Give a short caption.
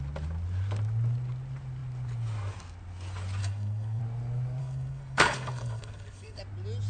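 Scrap-lumber bonfire.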